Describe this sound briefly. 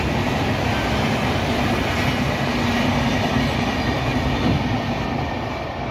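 An Indian Railways express hauled by a WAP-5 electric locomotive running past, with a continuous rumble of wheels on rail.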